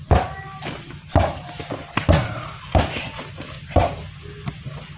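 A basketball bouncing on hard-packed dirt: sharp knocks about once a second, six in all.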